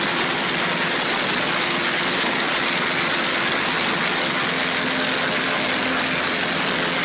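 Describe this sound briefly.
Experimental light aircraft's engine and propeller running steadily at takeoff power through the ground roll and climb-out, loud, with heavy wind noise over the microphone.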